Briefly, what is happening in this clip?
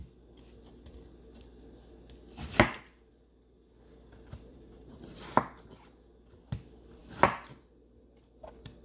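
Chef's knife cutting through watermelon and striking a wooden cutting board.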